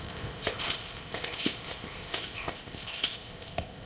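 Hard plastic toys being handled: stacking rings and a plastic bin clicking and knocking together in a string of light, irregular taps.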